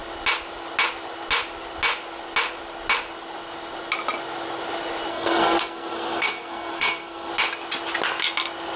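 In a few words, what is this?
hammer on anvil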